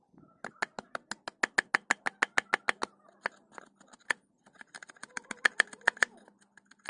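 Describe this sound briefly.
Knife blade chopping and shaving a green wooden stick against a log.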